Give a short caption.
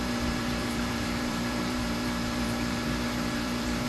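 Steady low hum of a small motor running, with a faint hiss over it and no change throughout.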